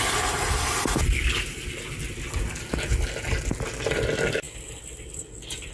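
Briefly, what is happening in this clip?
Hot water is poured in a stream into a metal cooking pot of meat, chickpeas and potatoes for dizi.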